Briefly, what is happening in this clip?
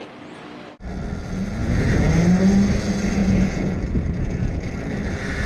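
Go-kart motor heard from on board, speeding up and slowing down in long rising and falling sweeps; the sound breaks off abruptly a few times.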